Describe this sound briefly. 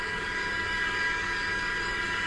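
Steady drone of an MH-60S Seahawk helicopter heard inside its cabin: engine and rotor roar with several steady high whines.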